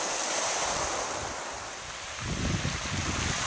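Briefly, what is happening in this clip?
Waves washing up a pebble beach, the surf rushing over the stones and drawing back through them.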